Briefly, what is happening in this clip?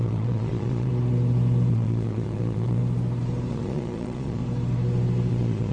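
Engine of a zero-turn riding mower running steadily under way, heard from the operator's seat.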